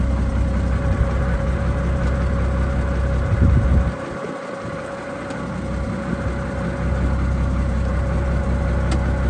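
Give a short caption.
Ford 7840 tractor's turbocharged six-cylinder diesel engine idling steadily.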